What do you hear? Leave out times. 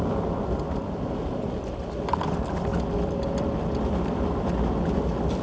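Mitsubishi Lancer Evolution X's turbocharged 2.0-litre inline-four running steadily under way, heard from inside the cabin together with the rumble of the tyres on snow and ice.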